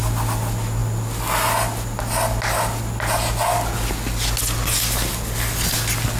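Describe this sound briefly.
Chalk writing on a blackboard: short scratching strokes and taps as arrows and letters are drawn.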